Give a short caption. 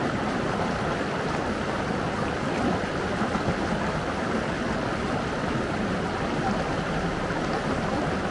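Mountain stream running steadily: an even wash of flowing water.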